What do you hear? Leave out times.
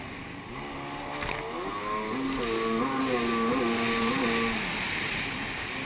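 Racing jet ski engine heard from on board, over water and wind rush.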